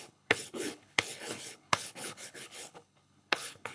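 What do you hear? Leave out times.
Chalk writing on a blackboard: a run of quick taps and short scratching strokes.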